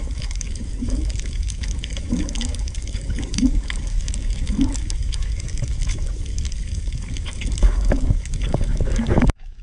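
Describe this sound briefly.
Muffled underwater sound picked up by a submerged camera: a steady low rumble of water with scattered clicks and crackles, and a few brief low gurgles.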